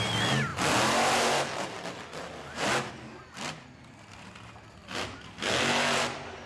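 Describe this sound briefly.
Monster truck engines revving hard: a heavy engine drone that rises and falls through the first part, including a truck spinning donuts.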